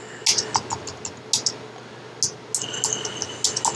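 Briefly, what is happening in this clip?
Typing on a computer keyboard: quick runs of keystrokes broken by a couple of short pauses, with a few keys struck harder than the rest.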